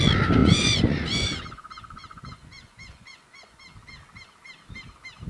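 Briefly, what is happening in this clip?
Chorus of waterbirds (ducks, coots and gulls) calling over one another with many short repeated calls.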